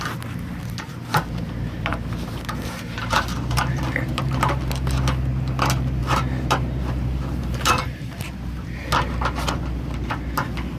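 A gloved hand working the plastic bayonet fitting of an RV sewer outlet: a string of irregular clicks, knocks and scrapes of plastic parts being handled.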